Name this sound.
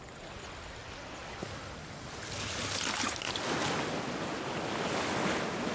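ocean waves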